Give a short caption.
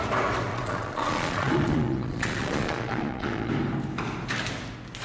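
Paint roller on an extension pole being worked over a wall.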